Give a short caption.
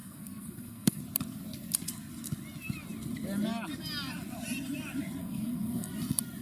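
Outdoor mini-football being played: distant shouts and calls from the players, and scattered sharp knocks of the ball being kicked, over a steady low rumble.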